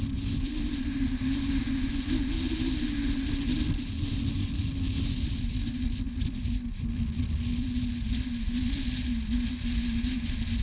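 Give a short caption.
Car driving at speed.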